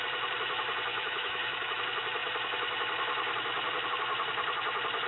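Small metal lathe running steadily with a fast, even rattle, its chuck spinning while a light cut is taken on a shaft being turned down to size.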